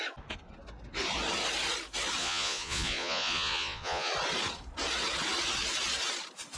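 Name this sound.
leaf blower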